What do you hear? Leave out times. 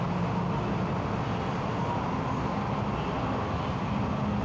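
MTR M-Train at a station.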